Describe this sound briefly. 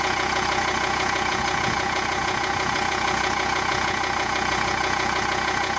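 Jeep Grand Cherokee 2.7 CRD five-cylinder turbodiesel idling, with a steady whine of several high tones over the engine noise, the symptom shown of a viscous heater problem.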